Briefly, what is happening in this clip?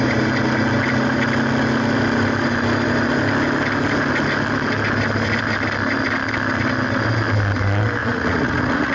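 Haynes Roadster kit car's 1800 engine running under load at track speed, heard onboard the open car through heavy wind noise.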